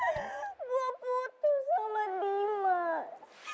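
A young woman crying aloud in high-pitched wails: several short cries, then one drawn out for over a second that falls in pitch and breaks off near the end.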